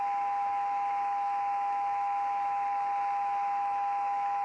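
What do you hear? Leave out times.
Kenwood HF transceiver's speaker on the 20 m band, putting out steady whistling tones, the beat of unmodulated carriers on frequency, over even band hiss.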